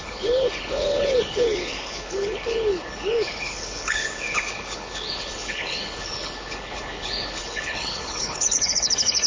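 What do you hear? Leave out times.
Birds singing one after another.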